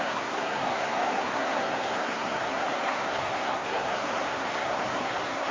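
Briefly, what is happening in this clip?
A steady, unchanging rushing hiss, even throughout, with no rhythm or separate events.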